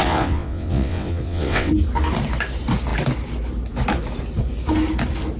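Plastic tubes and bottles of cream being handled and stood in a fabric storage bin: light rustles and small knocks, with one louder knock about two seconds in.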